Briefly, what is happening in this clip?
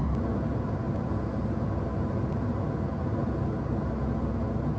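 Jet airliner in cruise heard from inside the cabin: a steady, deep rush of engine and airflow noise.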